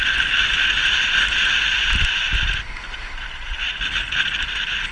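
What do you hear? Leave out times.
Wind rushing over a bicycle-mounted camera's microphone on a fast road-bike descent, with a steady high hiss from the bike rolling over tarmac.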